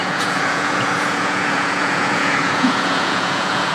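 Steady background room noise: an even hiss with a faint hum, and one small brief knock about three quarters of the way through.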